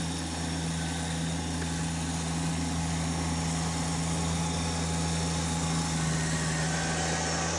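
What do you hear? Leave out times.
Kubota BX1870 compact tractor's three-cylinder diesel engine running as a steady drone at an unchanging pitch.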